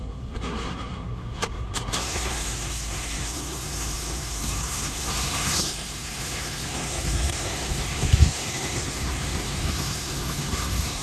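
Oxy-fuel cutting torch hissing steadily as its jet cuts through the wall of a steel pipe, blowing out sparks and molten slag. The hiss grows louder about one and a half seconds in, after a few sharp clicks, and swells briefly midway.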